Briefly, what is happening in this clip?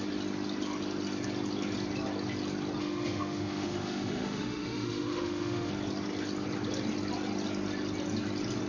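Aquarium filter pump running: a steady low hum under water splashing and trickling back into the tank.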